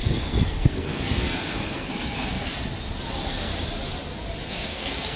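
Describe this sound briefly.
Storm wind gusting across the microphone: a steady rushing and low buffeting noise with no clear rhythm or tone.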